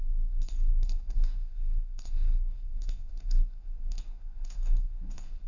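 Computer keyboard keystrokes and mouse clicks, a dozen or so scattered at irregular intervals, over a steady low hum.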